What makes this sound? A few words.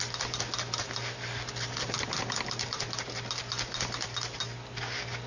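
felting needle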